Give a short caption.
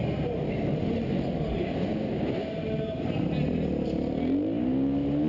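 Motocross bike engine revving hard heard from on board, its pitch climbing in several rising sweeps as the rider accelerates and dropping back as he shuts off between them.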